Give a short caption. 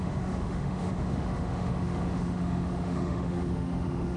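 Fiat 850 Sport Spider's small rear-mounted four-cylinder engine running at a steady speed as the car drives along.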